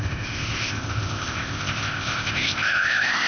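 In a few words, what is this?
RC truck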